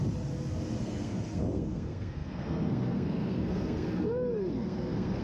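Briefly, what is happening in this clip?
Kraken floorless roller coaster train rolling out of the station toward the lift hill, a steady rushing rumble of the wheels on the track.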